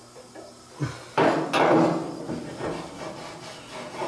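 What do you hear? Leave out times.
Hands and tools knocking and rubbing on the sheet-metal rear bulkhead of a dryer while cleaning gunk off a drum support roller shaft.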